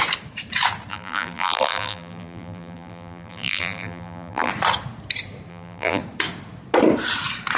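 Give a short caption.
Hands handling a phone's cardboard retail box, its inserts and small accessories.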